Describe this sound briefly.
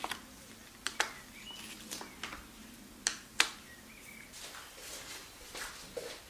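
Baking paper rustling and crinkling as it is handled on a wooden board, with small knocks and taps of a silicone mould and boards being set down.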